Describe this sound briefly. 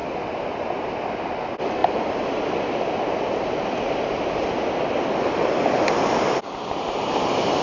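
Steady rush of water.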